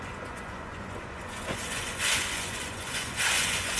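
Long-handled loppers cutting through thick zinnia stalks: two sharp snips in the second half, a little over a second apart, over a steady low rumble.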